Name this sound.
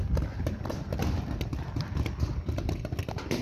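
footsteps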